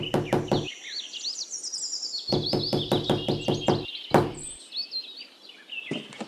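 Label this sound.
hammer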